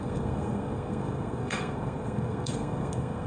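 A metal spoon clinking against small steel baking cups: a few light, sharp clinks, the loudest about halfway, over a low steady hum.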